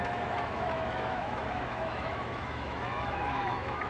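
Ballpark crowd: many spectators' voices calling out and talking at once, a steady din with nobody's words standing out.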